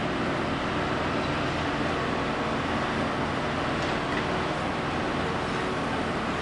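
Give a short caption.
Fire engines running steadily, their diesel engines and pumps driving the hose jets: a loud, constant mechanical noise with a low steady hum.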